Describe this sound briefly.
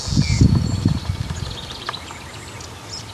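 Small birds chirping and trilling, many short high calls scattered throughout, over a faint steady outdoor hiss.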